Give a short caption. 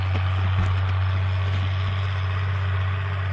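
John Deere 4440's six-cylinder diesel engine running steadily as the tractor pulls a Claas 360 round baler through windrowed hay, a deep, even drone.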